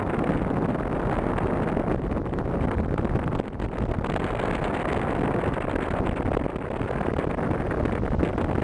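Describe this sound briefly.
Steady wind rush and low rumble from riding in a moving vehicle, wind buffeting the microphone over the vehicle's running noise.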